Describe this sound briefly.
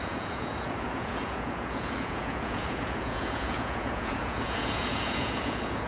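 CSX diesel locomotive running as it rolls slowly past hauling covered hoppers, with a steady engine sound and wheel noise on the rails.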